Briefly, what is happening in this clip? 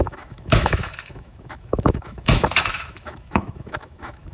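Hammer blows smashing the circuit board of a DirecTV satellite receiver on concrete.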